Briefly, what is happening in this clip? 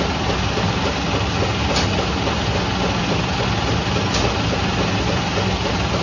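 Conveyor bread oven running with a steady machine hum from its motors and fans.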